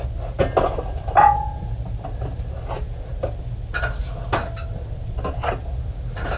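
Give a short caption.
Iron weight plates and a barbell being handled.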